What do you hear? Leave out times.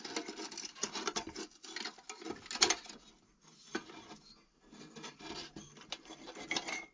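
Metal clicks and clatter as a hurricane lantern is handled and its glass globe taken off.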